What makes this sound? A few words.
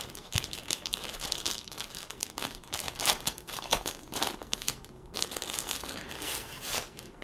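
plastic wrap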